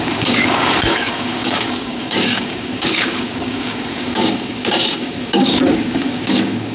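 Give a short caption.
Sliced bell peppers, onion and mushrooms sizzling in a hot wok while a spatula stirs them.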